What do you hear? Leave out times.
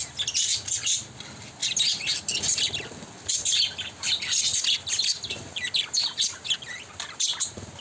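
Budgerigars chattering: a quick, steady stream of short high chirps.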